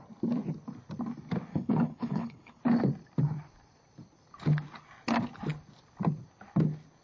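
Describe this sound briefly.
Small boat with a gill net being hauled over the side.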